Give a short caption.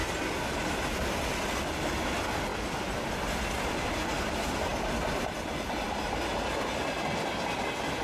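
Freight train of tank cars rolling past close by: a steady rumble of wheels on the track, with repeated clicks as the wheels cross rail joints.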